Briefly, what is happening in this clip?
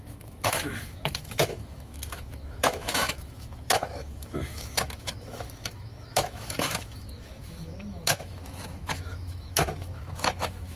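Metal shovel blade driven into stony, rubble-filled soil.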